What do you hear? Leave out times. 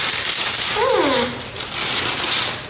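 Tissue paper rustling and crinkling as a toddler pulls it out of a cardboard box.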